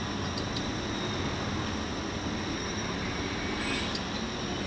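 City bus driving along a street, heard from inside the cabin: steady engine and road noise with a few faint rattling ticks.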